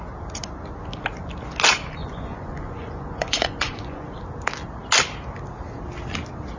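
Short sharp clicks: three loud ones about one and a half, three and a half and five seconds in, with a few fainter taps between.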